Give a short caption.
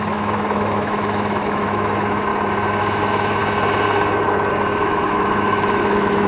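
Mosquito ultralight helicopter running.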